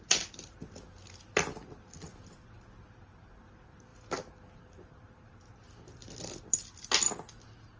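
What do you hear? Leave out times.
Costume jewelry clinking and jingling as a faux pearl necklace is handled.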